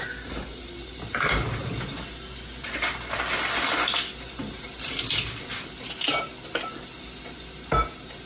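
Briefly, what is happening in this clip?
Milk poured from a carton into a glass mixing bowl of eggs and whisked.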